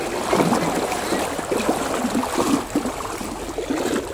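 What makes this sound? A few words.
floodwater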